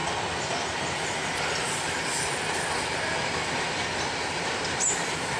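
Freight train of loaded flatcars rolling past with a steady rumble of wheels on rails, and two short, high-pitched wheel squeals near the end, under a second apart.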